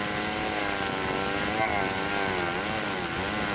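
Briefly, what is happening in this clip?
Old two-stroke chainsaw at full throttle, rip-cutting a damar log lengthwise along the grain.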